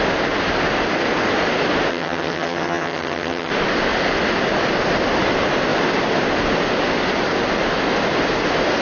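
Small waves washing onto a sandy shore: a steady hiss of surf with no single breaker standing out.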